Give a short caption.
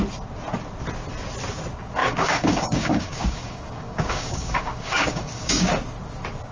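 Irregular knocks, taps and thuds of objects being handled and set down in a small room, about a dozen spread through the stretch with quiet gaps between.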